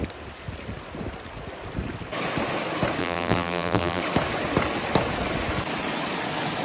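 Fast mountain stream rushing over rocks close by. About two seconds in, the stream suddenly gets louder and brighter. A handful of sharp clicks follow over the next few seconds from close handling of a metal ring-pull tab on a wooden stick.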